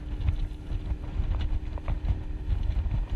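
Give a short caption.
Outboard motor of a small open boat running steadily underway, a constant drone over wind and water noise, with a few sharp knocks.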